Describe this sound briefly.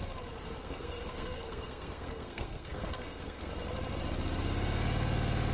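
A toy quad bike's motor runs with a steady, engine-like mechanical whirr as the toy moves over dirt.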